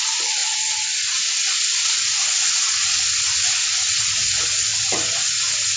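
Mutton pieces sizzling steadily as they fry in hot mustard oil in a kadai, with a wooden spatula stirring them.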